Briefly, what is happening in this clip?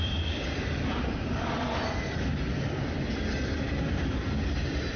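Double-stack intermodal freight train rolling past at close range: a steady rumble of wheels on rail.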